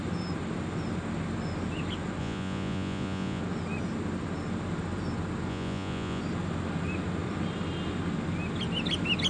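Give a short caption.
Outdoor insect chorus.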